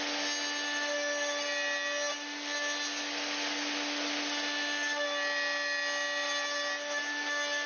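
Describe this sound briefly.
Electric router with a 12 mm flush-trim bit cutting finger-joint slots in 18 mm wood: a steady motor whine with the noise of the cut running along under it.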